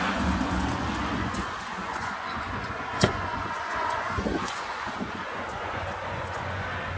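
Steady outdoor background noise with a low hum that fades out about a second in, and a single sharp click about three seconds in.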